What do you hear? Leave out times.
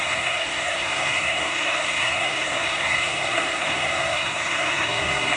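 Electric hand mixer beating whipping cream in a glass bowl to whip it until fluffy.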